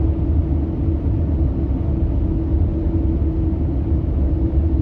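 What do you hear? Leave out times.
Steady rumble of a Metrolink passenger train rolling along the line, heard from inside the coach, with a constant low droning hum.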